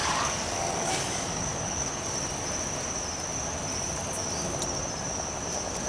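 Crickets trilling at night in one steady, high-pitched tone, over a faint background hiss.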